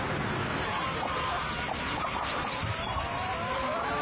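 A flock of brown free-range laying hens clucking, with scattered short clucks and a couple of longer drawn-out calls.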